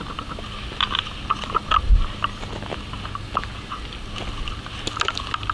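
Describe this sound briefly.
Footsteps crunching on a gravel road at an irregular walking pace.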